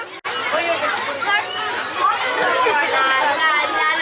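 A group of children chattering and calling out over one another. The sound drops out briefly just under half a second in.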